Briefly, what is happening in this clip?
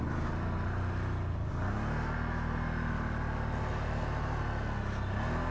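CF Moto CForce 1000 ATV's V-twin engine running steadily.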